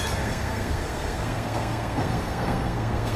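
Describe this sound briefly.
Vintage PCC streetcar approaching along its rails, its rumble rising slowly over steady street traffic.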